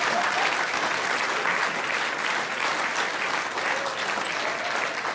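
Studio audience applauding steadily after a punchline, a dense crackle of many hands clapping, easing slightly near the end.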